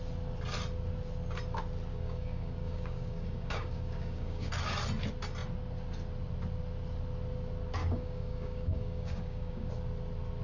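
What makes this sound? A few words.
barn machinery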